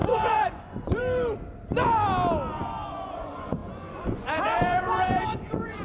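A wrestling referee's hand slaps the ring mat about a second apart during a pin count, a near-fall that ends in a kickout, followed by loud drawn-out shouting.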